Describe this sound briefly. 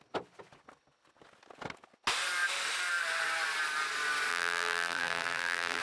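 A few scattered knocks and clunks as the rusty steel hammer head is handled.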